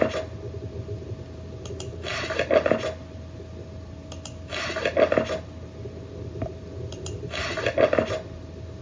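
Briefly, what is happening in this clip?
Magazine pages being turned one after another.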